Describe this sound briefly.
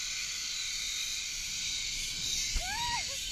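Zip-line trolley pulleys running along the steel cable.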